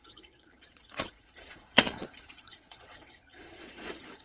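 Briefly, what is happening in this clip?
Half-inch drive ratchet clicking in five quick bursts as it unscrews an oil filter cartridge housing.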